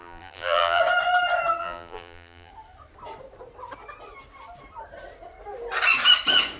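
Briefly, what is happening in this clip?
Roosters crowing.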